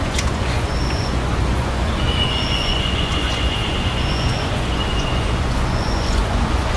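Outdoor ambience: a low, steady rumble, with a short, high chirp repeating about every second and a half. About two seconds in, a longer high, buzzing call starts and lasts some three seconds.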